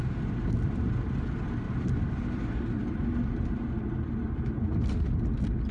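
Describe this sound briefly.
Car engine and tyre noise heard from inside the cabin while driving, a steady low drone, with a few brief knocks.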